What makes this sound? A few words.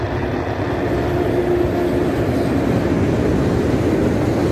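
freight train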